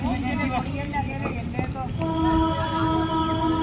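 Voices in the first half, then a long, steady horn-like tone, one held pitch with overtones, starting about halfway through and still sounding at the end.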